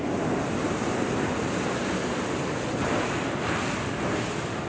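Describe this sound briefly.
Hot-air balloon propane burner firing in four blasts, each a steady rushing noise that starts and stops abruptly.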